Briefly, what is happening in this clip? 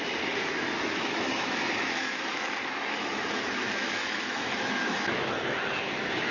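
F-35B fighter's jet engine running loud and steady as the jet hovers on its lift fan and vectored nozzle.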